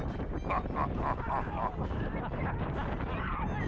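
Riders on a towed banana boat yelling and laughing in a quick run of short shouts, over a steady rush of wind and water on the microphone.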